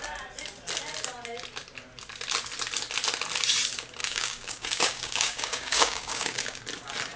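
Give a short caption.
Foil trading-card pack wrappers crinkling and tearing as they are opened by hand.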